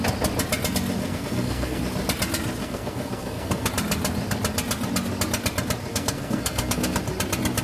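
Single-cylinder engine of a long-tail boat running under way, with a rapid, even knocking beat.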